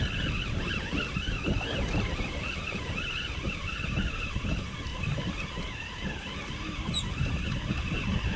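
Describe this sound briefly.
Spinning reel being wound in under the weight of a hooked fish, its gears whirring with a wavering pitch, over a heavy, steady low rumble.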